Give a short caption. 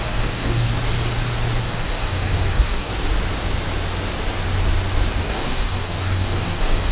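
Steady hiss with a low electrical hum: the background noise of the recording, with no speech.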